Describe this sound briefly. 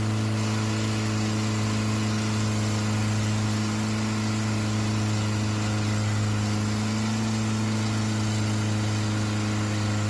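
Long-tail boat's exposed automobile engine running steadily at cruising speed through a short open exhaust stack, a loud even drone that holds its pitch.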